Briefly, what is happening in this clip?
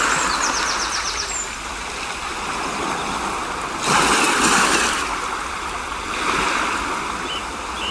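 Water ambience.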